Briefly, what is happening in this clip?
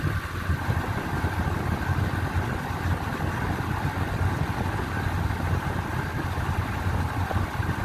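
Engine of a moving road vehicle running steadily, heard from on board, with a low road rumble and a steady high whine.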